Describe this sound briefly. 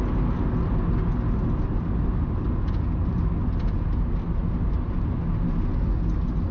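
Inside the cabin of a moving Honda Capa 1.5 automatic: the engine running with tyre and road noise.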